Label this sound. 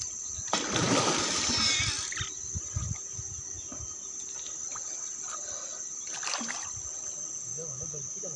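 fish splashing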